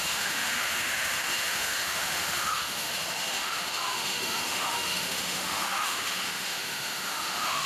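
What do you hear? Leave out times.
Metal spinning lathes running steadily in an aluminium workshop: a constant motor hum with a steady high whine over it.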